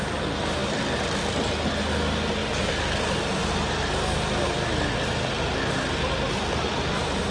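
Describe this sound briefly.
Steady open-air stadium ambience: an even low rumble and hiss with faint, indistinct voices.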